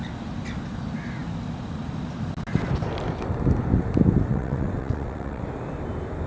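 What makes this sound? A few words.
crow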